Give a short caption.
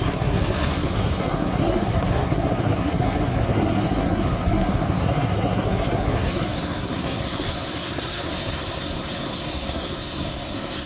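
Homemade engine-driven circular sawmill ripping a sengon (albizia) beam, with the engine running steadily under the hiss of the blade cutting the wood.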